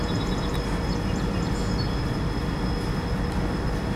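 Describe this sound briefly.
Freight train of covered hoppers and coal hoppers rolling past at close range: a steady rumble of steel wheels on rail.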